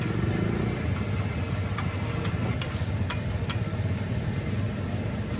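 A steady low, engine-like rumble of the street-stall surroundings, with a scattering of sharp clicks from a metal spatula striking the iron tawa griddle.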